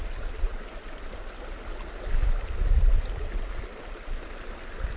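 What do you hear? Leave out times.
Mountain river flowing: a steady rushing of water, with an uneven low rumble underneath that rises and falls.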